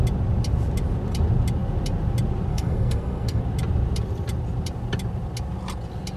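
Car cabin noise while driving: a low, steady rumble of engine and tyres, with a faint regular ticking about three times a second from the turn indicator as the car turns at a junction.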